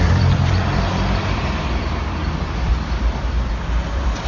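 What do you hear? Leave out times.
Road traffic on the road below.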